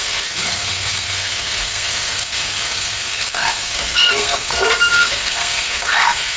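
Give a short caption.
Marinated sliced pork and garlic sizzling in hot oil in a honeycomb-textured steel pan, the meat freshly added. A metal spatula scrapes and taps against the pan as it is stirred.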